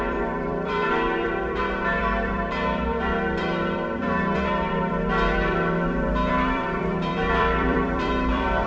flintsbach, church bell
recorded june 6, 2008. - project: "hasenbrot - a private sound diary"
Flintsbach, Germany